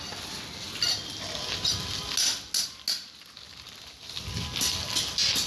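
Bicycle rattling over a rough dirt street: a run of irregular sharp clinks and clanks, loudest a little over two seconds in, with a low rumble later on.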